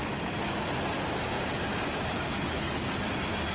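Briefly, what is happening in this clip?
Freight cars of a long mixed train passing close by: a loud, steady rolling noise of steel wheels on the rails, with the clatter of the wheels over the track.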